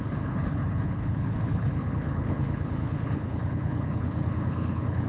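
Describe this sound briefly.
Airport ramp bus's diesel engine running as the bus drives across the apron, heard from inside the cabin.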